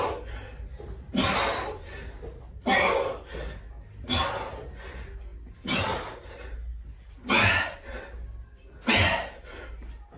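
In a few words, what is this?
breathing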